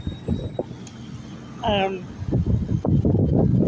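Wind buffeting the microphone in gusts, loudest over the last second and a half, with a short hummed sound from a woman's voice about two seconds in.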